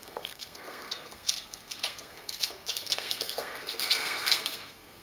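Claws of a Dandie Dinmont terrier puppy and an adult wheaten terrier clicking and scrabbling on a wooden floor as the two dogs play and run about, with a louder scuffle about four seconds in.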